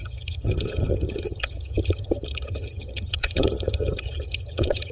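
Bubbling, gurgling water with scattered small pops and clicks over a steady low rumble.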